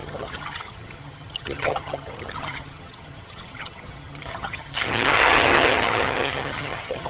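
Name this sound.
alligator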